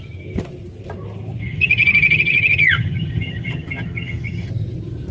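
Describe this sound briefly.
Common iora (cipoh) singing: long, level whistles alternating with quick runs of sharp, falling notes, in phrases separated by short pauses.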